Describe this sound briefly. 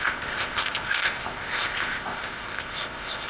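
Light paper-handling sounds as a paper sticker is peeled and pressed down onto a cardstock card.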